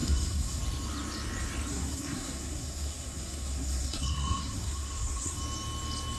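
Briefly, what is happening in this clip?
Tuning fork struck and left ringing.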